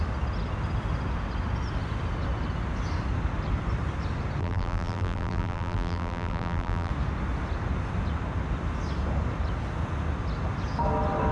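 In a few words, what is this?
ambience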